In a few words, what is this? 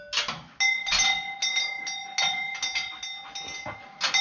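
cowbell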